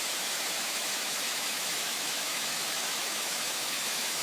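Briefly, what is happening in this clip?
A tall waterfall at low flow, spilling in thin streams down a limestone cliff: a steady, even rush of falling water with little bass.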